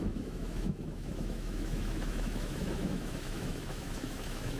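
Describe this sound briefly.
Heavy tropical downpour: a loud, steady hiss of rain with low rumbling wind buffeting on the microphone.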